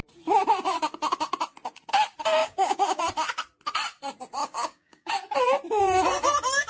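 A young child laughing hard: quick runs of high-pitched giggles broken by short pauses for breath.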